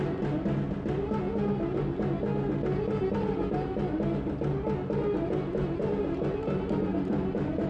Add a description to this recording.
Every year around Christmas time all sorts of makeshift bands travel the city playing repetitive patterns (they pretend they are doing traditional rhythms or carols but far from the truth) and hoping for passers by and people living in apartment blocks to give them money. Recorded with Superlux S502 Stereo ORTF mic and a Zoom F8 recorder.